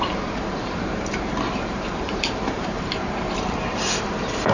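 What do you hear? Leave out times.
Tableware sounds during a meal: light clicks of chopsticks against bowls.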